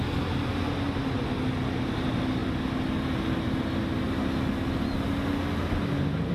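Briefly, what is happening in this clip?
Car engines running as cars drive slowly past at low speed.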